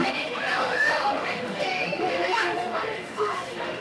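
People talking and chattering in a tavern room.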